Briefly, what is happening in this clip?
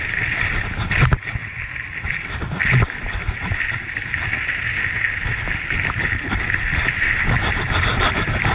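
Mountain bike riding fast down a dirt trail, heard through a handlebar-mounted camera: wind rumbling on the microphone and tyres rolling over dirt, with a steady high hiss and sharp knocks and rattles as the bike hits bumps.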